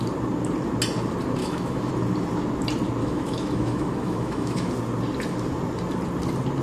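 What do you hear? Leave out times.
Eating sounds from people eating rice and fish curry by hand: scattered short wet clicks of chewing and lip smacking, with the odd tap on a plate, over a steady low background hum.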